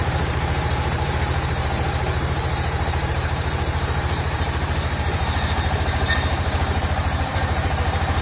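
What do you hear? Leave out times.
Band sawmill running steadily, its vertical band saw blade cutting lengthwise through a mahogany log. A low machine hum sits under the high hiss of the cut.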